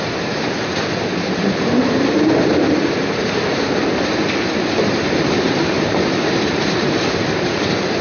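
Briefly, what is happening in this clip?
Roach Gator Singulator roller conveyor running, its steel rollers turning as cardboard boxes ride over them and are separated into single file: a steady rolling noise with a few knocks as boxes bump along.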